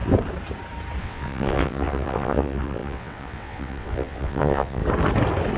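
Wind buffeting the microphone, a continuous low rumble, with a few brief knocks mixed in.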